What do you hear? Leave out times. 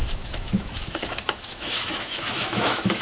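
Hands handling and fitting a small plastic vent fan and rubber gasket over a floor vent grille.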